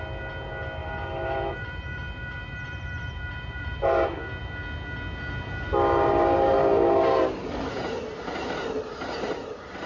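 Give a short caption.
An Amtrak Pacific Surfliner's horn ends and the train rushes past at speed.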